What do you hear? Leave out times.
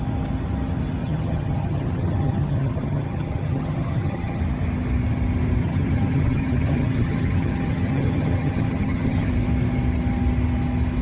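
Rolls-Royce Wraith's twin-turbo V12 idling steadily.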